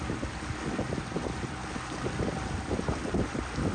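Excursion boat cruising on a lake: the low, steady hum of its engine under gusty wind buffeting the microphone.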